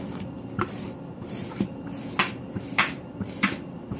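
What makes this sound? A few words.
rolling pin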